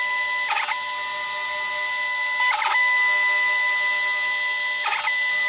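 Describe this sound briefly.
Stepper motors of a CNC-converted BF20L mill whining in steady tones as the table feeds through a cut.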